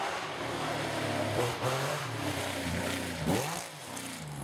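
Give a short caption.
Rally car engines revving hard at stage speed, the pitch climbing and dropping sharply with each lift and gear change. Later a car holds a long, slowly rising engine note as it passes close by.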